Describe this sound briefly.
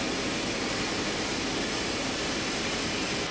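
Steady rushing background noise with no clear pitch.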